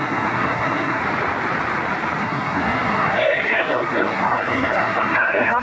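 Loud, steady rush of floodwater pouring across a road, with people's voices coming in over it about halfway through.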